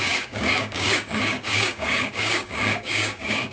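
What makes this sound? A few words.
hand saw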